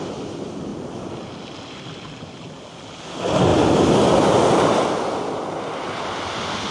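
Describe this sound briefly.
Small waves breaking and washing up a shingle beach. The surf swells and eases several times, with quieter lulls between the breakers.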